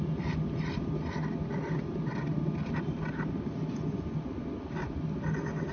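Pencil scratching faintly on paper in short, irregular strokes while a line is drawn, over a low steady hum.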